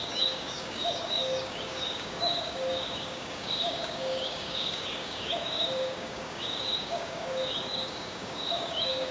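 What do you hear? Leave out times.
Forest birdsong.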